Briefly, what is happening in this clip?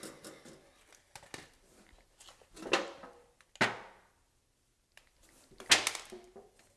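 Heat gun running on high, a steady fan-motor whine, heating the steel motor shaft coupler.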